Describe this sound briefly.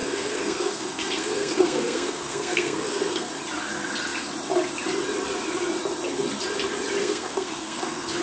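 Bathroom tap running steadily into a sink, with occasional splashes as the face is rinsed off after a shave.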